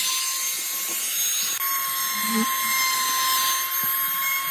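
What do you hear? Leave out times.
Compact electric trim router running at full speed, a steady high whine with a hiss as it routes a thin hardwood strip.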